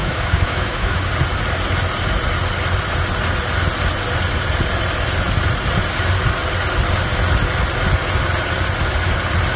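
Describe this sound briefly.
2000 Ford F-150's 4.2-liter V6 idling with a lopey, uneven beat under a steady hiss. The rough idle comes from a vacuum leak at the soft, holed PCV valve hose elbow on the back of the intake, which propane enrichment is being used to find.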